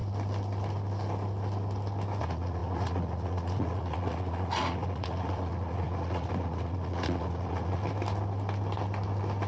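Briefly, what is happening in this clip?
Chicken wings in a wire grilling basket crackling and popping over a gas burner flame as their juices drip onto it, with irregular scattered pops over a steady low hum.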